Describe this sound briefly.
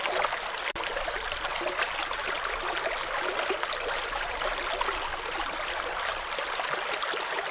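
Shallow stream running over and between rocks: a steady rushing of water flecked with fine splashing.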